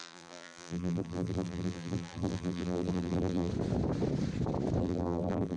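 Wind buffeting a phone microphone: a loud, uneven rumble that sets in about a second in and gusts on and off.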